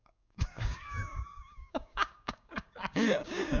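Men laughing at a joke in short broken bursts, starting about half a second in and growing louder near the end.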